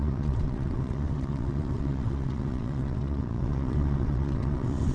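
Steady road and engine rumble inside a moving car's cabin. A soft breathy hiss near the end as a cloud of vape vapour is exhaled.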